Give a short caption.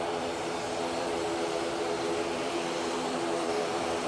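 ATR 72-600 turboprop taxiing, its engines and propellers giving a steady drone made of several even tones.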